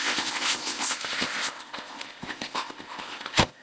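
A small cardboard box being opened by hand: the corrugated flap scrapes and crinkles in a run of small clicks, with one sharp crack about three and a half seconds in as the lid tears free.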